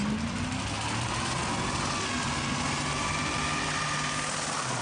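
Chevrolet pickup's engine held at high revs during a burnout, its rear tires spinning and squealing on the asphalt. The engine lets off near the end.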